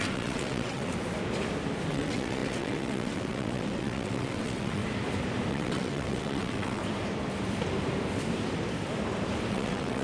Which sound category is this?
Soundscapes > Indoors